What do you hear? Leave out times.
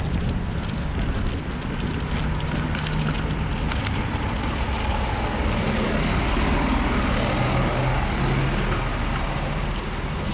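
Steady rush of wind and road noise on the microphone of a camera riding on a moving bicycle.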